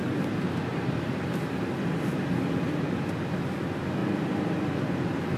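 Steady road and engine noise heard inside the cabin of a car driving at expressway speed, a low, even rumble.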